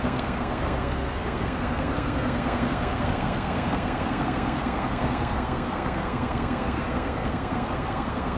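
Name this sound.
police siren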